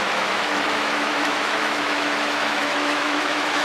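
Steady, even hiss of rain falling on a tarp shelter.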